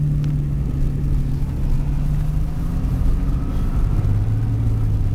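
Car engine and road rumble heard from inside the cabin while driving; a steady low engine hum that settles lower in pitch about three and a half seconds in.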